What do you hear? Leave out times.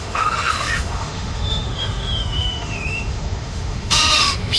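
Chamois bleating.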